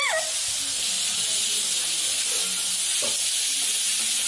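Chopped vegetables sizzling in hot oil in a wok, stirred with a steel spatula, with a steady frying hiss. A short pitched note sounds right at the start, and the spatula knocks once about three seconds in.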